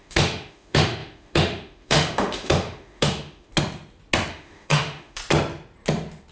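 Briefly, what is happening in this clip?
Carving axe hewing an alder spoon blank on a chopping stump.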